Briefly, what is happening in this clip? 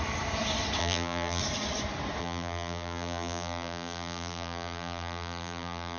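An electric multiple-unit train running past close by on the rails.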